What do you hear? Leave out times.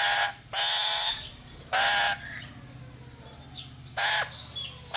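Black-capped lory screeching.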